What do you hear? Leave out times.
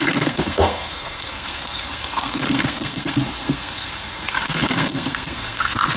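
Dry dog kibble rattling and clattering in a plastic storage bin as it is scooped by hand.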